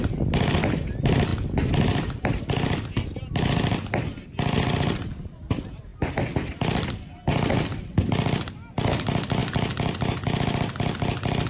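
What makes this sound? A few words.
machine gun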